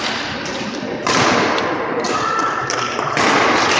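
Badminton rally: rackets striking the shuttlecock, several sharp hits spaced under a second apart, the loudest about a second in, each echoing in the large hall.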